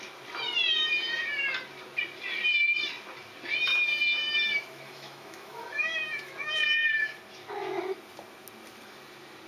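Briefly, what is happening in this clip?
Cat meows, about six in a row, several falling in pitch.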